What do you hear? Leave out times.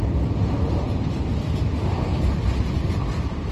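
Long freight train's cars rolling steadily past, a continuous heavy rumble with the wheels clacking over the rail joints and now and then a short wheel squeal.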